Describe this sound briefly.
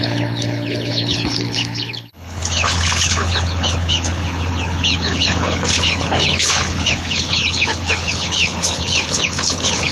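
Chickens clucking, with hands rubbing and cleaning charred goat meat in a plastic basin.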